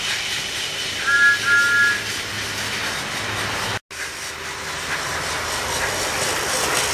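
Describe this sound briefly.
TOMY Steam Along Thomas toy locomotive running on plastic track: its small electric motor whirring and the wheels rattling along the track, over a steady steam hiss.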